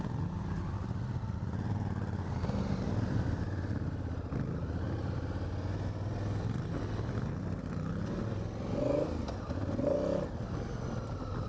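Honda Africa Twin's parallel-twin engine running at low speed under the rider, its pitch rising and falling with the throttle as the bike moves off along a loose gravel and dirt track.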